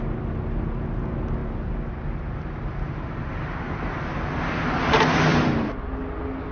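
Chevrolet Camaro Z/28's 7.0-litre V8 running at speed on track, growing louder to a peak about five seconds in as the car passes close by, then its note drops in pitch as it moves away.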